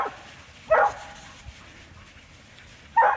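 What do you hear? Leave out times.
Penn-Marydel foxhounds giving tongue.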